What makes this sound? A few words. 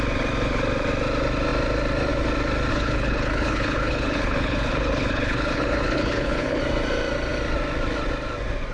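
motorcycle engine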